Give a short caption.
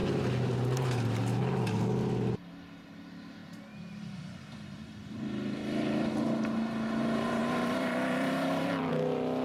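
Triumph TR7 V8 rally car's V8 engine at full throttle as the car passes close by.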